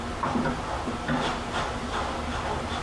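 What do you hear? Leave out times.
Steady low hum of gym room noise, with a few faint, short vocal sounds from a man straining through a leg extension set.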